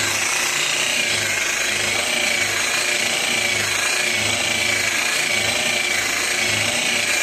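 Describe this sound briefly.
Corded rotary polisher with a wool buffing pad running steadily against fiberglass gelcoat, a constant high motor whine, buffing compound into oxidized gelcoat.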